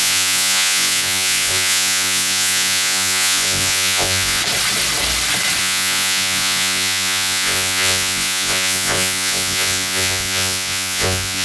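Minced beef and onions sizzling in a frying pan over lowered heat, with a wooden spoon stirring and scraping through them and knocking on the pan a few times.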